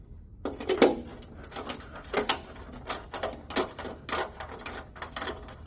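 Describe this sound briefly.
Mini ratchet with a short extension clicking in rapid runs as screws are snugged down, compressing their lock washers.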